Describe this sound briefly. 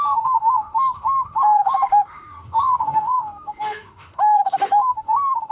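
Zebra dove (perkutut) singing.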